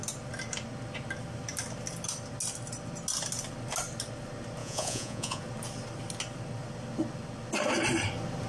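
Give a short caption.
Scattered clicks, taps and clatters of metal parts and a screwdriver as the SpO2 monitor's metal housing and cover are handled and fitted back together.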